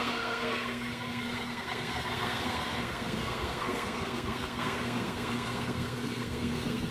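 A small amusement-ride car's motor runs steadily with a constant low hum over a rumble from the wheels on the track, heard inside a corrugated metal tunnel.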